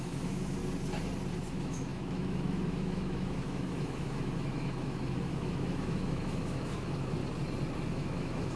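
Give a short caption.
Scania OmniCity double-decker bus heard from inside the lower deck.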